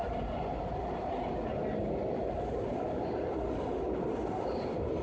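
Washington Metro subway train running between stations, a steady rumble of wheels on rail heard inside the passenger car.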